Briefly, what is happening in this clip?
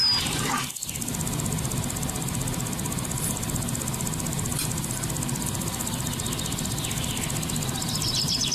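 A plastic slotted spatula stirring a thick milk-and-flour sauce in a pot, with repeated wet stirring strokes.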